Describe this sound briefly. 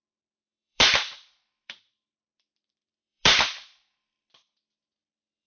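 Long-barrelled Luger P08 pistol in 9mm Parabellum, fired from its attached wooden shoulder stock.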